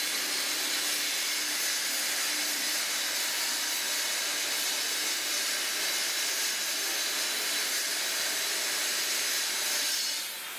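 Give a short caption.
Gas torch flame hissing steadily as it heats brass parts for silver soldering.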